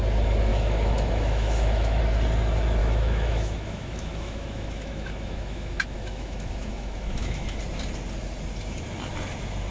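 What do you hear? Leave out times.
Articulated truck's engine and road noise heard inside the cab as it drives off, with a heavy low rumble that swells and eases several times and an engine note that rises repeatedly as it pulls away.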